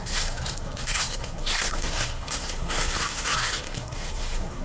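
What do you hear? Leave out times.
Trading cards being handled and flipped through by gloved hands, with foil pack wrappers crinkling: a string of short sharp clicks and rustles.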